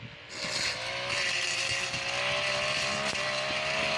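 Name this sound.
brush cutter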